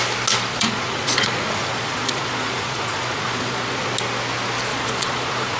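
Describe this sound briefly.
Plastic Lego bricks being handled, snapped together and set down on a wooden table: irregular sharp clicks and clacks, with a faint steady hum underneath.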